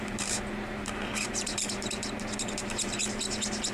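Felt-tip marker squeaking and scratching on paper in rapid short strokes, several a second, as a star is coloured in; the strokes start about a second in.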